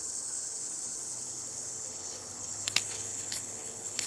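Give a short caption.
Steady high-pitched drone of summer insects.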